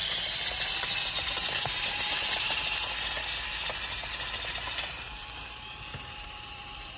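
The small electric motor of a homemade model super seeder spins its rotor through loose sand: a hiss of churning sand over a thin motor whine. About five seconds in, the churning drops away and the whine runs on more quietly, fading near the end. It runs off a wired controller, which the builder says keeps it from running at full power.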